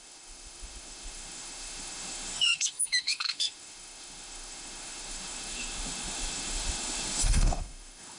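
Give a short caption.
Outdoor ambience at a bird's nest with a steady hiss.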